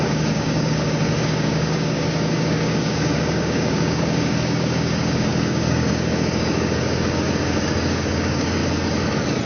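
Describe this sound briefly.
Vehicle engine and road noise heard from inside the cab at steady highway speed, with a high thin whine.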